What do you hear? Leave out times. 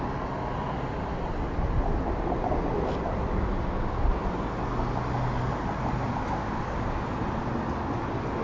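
Tram running on its rails, a continuous rumble with a low motor hum.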